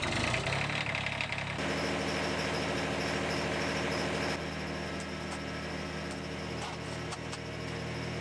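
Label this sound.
diesel engine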